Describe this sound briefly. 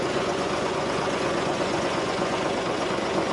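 Steady running noise of a narrow-gauge locomotive standing coupled up to its carriages.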